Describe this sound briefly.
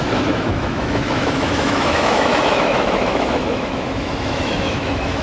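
Intermodal freight train cars rolling past close by: a steady loud rumble and clatter of steel wheels on the rails, with clickety-clack as the wheel trucks cross rail joints.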